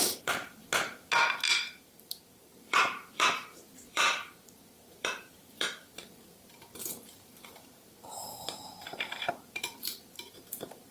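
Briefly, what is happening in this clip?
Serrated knife cutting into eggplant parmigiana and knocking and scraping on the bottom of a glass baking dish.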